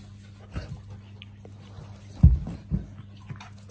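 A chow chow and a St Bernard fighting: short, low growling and scuffling bursts about a second in, then a louder one about two and a half seconds in and another just before three seconds, over a steady low hum.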